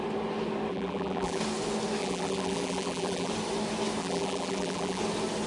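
Steady kitchen background: an even, water-like rushing noise with a low steady hum under it.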